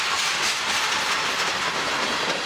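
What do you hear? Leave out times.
Freight cars of a long mixed freight train rolling past close by: a steady rumble of steel wheels on rail with a continuous clickety-clack of wheels passing over rail joints.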